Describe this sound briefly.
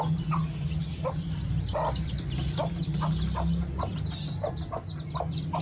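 Desi mother hen clucking to her chicks as they feed.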